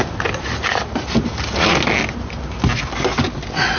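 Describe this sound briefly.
Plastic sun visor in a van cab being handled and flipped by hand.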